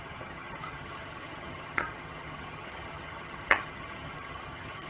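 Ground pork frying in a pan: a low steady hiss, broken by three sharp clicks from the pan, near the start, about two seconds in and near four seconds in, the last the loudest.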